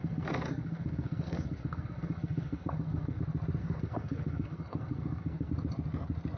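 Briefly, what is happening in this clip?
Honda CBR150R's single-cylinder engine running steadily, with frequent knocks and rattles as the bike jolts over a rocky track.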